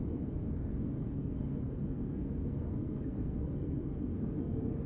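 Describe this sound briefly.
Steady cabin roar of an Airbus A330-200 on final approach, its engines and the airflow heard through the fuselage beside the wing.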